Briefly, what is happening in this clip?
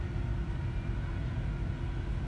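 Airliner cabin noise while taxiing.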